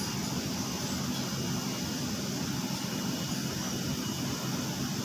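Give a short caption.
Steady mechanical drone of machinery running in a commercial laundry: an unchanging low hum with a hiss over it.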